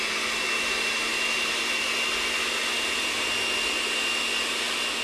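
Countertop blender running at a steady speed, liquefying herbs and water, with a constant high whine over the motor noise.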